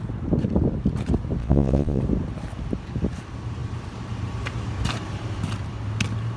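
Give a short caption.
A car engine running steadily at idle, with scattered footsteps and clicks on wet, gritty pavement.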